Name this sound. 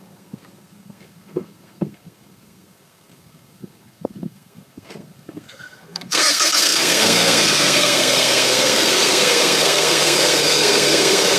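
car engine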